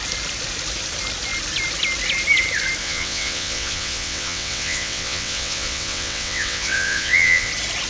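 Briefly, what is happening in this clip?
Garden pond water trickling and splashing steadily, with small birds chirping now and then over it.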